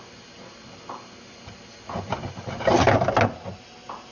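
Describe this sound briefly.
Mechanical clattering.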